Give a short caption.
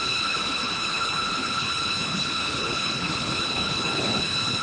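B-2 Spirit's turbofan engines running at ground idle: a steady high whine of several pitches over a constant rushing noise.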